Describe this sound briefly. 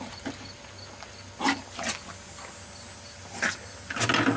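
Yorkshire terrier splashing in a plastic bucket of water.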